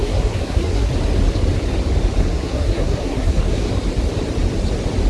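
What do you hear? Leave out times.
Wind buffeting the microphone in a constant low, fluttering rumble, over the steady wash of ocean surf.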